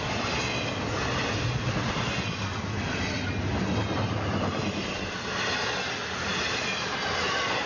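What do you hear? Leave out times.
Double-stack intermodal container train of well cars passing at speed: a steady rumble of steel wheels on rail, with a repeating clickety-clack as the wheel trucks cross rail joints.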